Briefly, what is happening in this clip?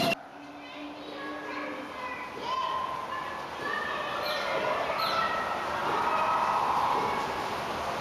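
Indoor hall ambience.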